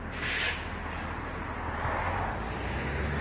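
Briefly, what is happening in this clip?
Steady city traffic noise from passing vehicles.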